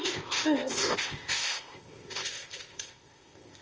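Brief wordless vocal sounds from a person, short bending hums or laugh-like noises with a few breathy bursts in the first couple of seconds, then quiet.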